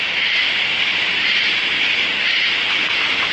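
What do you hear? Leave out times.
High-pitched animal calls.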